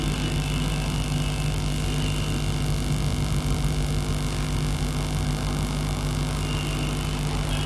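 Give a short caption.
Steady electrical hum with a low background noise, and faint rubbing of a duster wiping a whiteboard clean.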